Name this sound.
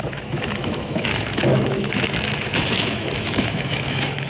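rustling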